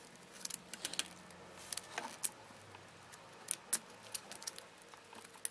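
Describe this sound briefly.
Two stag beetles, a Japanese giant stag beetle and a rival, grappling with locked mandibles: irregular sharp clicks and scrapes of hard shells, jaws and claws against each other and the bark, coming in clusters.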